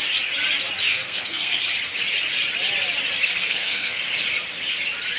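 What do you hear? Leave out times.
Dense chorus of many caged small birds chirping and tweeting all at once, a continuous overlapping chatter of short high calls.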